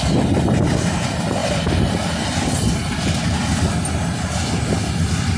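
Freight train of hopper cars rolling past, a steady low rumble of steel wheels on the rails, with a few clicks in the first second.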